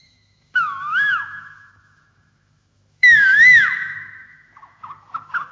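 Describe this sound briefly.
Film-soundtrack interlude of eerie effects.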